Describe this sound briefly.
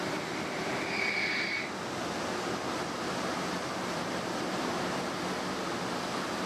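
A vacuum sweeper truck running: steady rushing noise from its suction system and engine with a faint steady hum, as it cleans the joints of brick permeable pavers.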